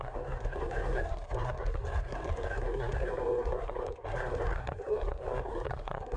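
Mountain bike riding down a dirt trail, heard close to the front wheel: a steady rumble of wind and knobby tyre rolling on dirt, with many sharp clicks and rattles from the bike and gravel. The noise drops briefly at the very end.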